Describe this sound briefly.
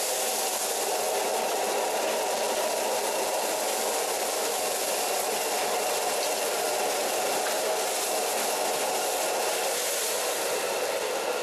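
Commercial gas wok burner running with a steady rush under a carbon-steel wok while aromatics fry in oil.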